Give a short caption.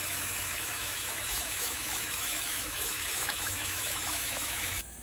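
Running water gushing and splashing over greens being rinsed by hand.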